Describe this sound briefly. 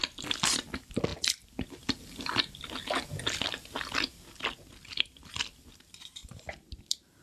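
Close-miked chewing with crisp crunching, mostly cold white kimchi.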